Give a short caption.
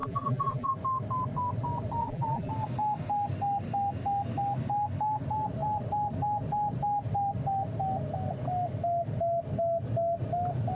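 Glider audio variometer beeping rapidly, its pitch wavering slowly up and down with the rate of climb: the sign of the glider climbing in lift. Under it is the steady rush of airflow around the ASK 21's cockpit.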